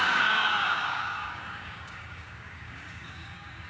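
A large crowd of men answering together, most likely with 'Alhamdulillah', heard through the loudspeakers with echo. It fades over the first two seconds into a low steady hum of the gathering and the sound system.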